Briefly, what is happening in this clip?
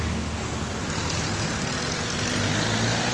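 Busy road traffic: the engines of passing cars, motorcycles and jeepneys running in a steady mix.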